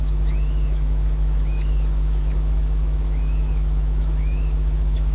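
Steady low electrical hum from the nest camera's audio, with short high chirping bird calls that rise and fall, about one a second.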